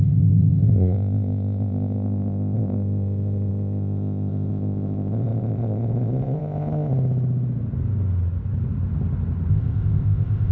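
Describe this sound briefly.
Infiniti Q45's 4.5-litre VK45DE V8 under acceleration. The revs climb, drop briefly at an upshift and climb again.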